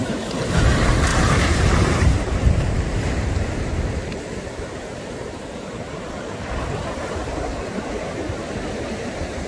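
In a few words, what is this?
ocean surf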